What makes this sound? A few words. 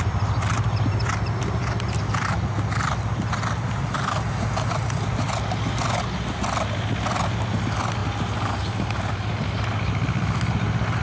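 horse hooves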